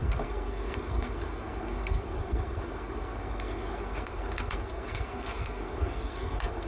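Sheets of stickers and die-cuts being handled and picked at by hand on a cutting mat: faint paper rustling and a few scattered sharp little clicks and taps, over a steady low hum.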